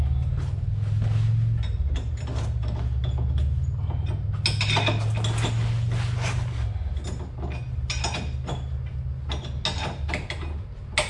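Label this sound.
wrench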